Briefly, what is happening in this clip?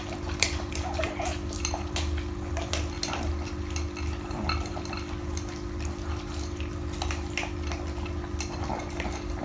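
Pomeranian eating from a bowl: faint, irregular small clicks and crunches of food against the bowl, over a steady low hum.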